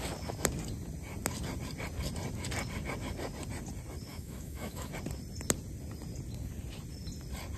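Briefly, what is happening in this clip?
A blade scraping and cutting into a dry wooden branch, in irregular strokes, with many scattered sharp clicks from a small campfire crackling beside it.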